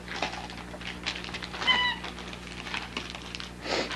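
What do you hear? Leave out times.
Crinkling and tearing of Christmas wrapping paper as a dog paws and noses into a wrapped present. Three short, high-pitched cries come through, the first and last falling in pitch.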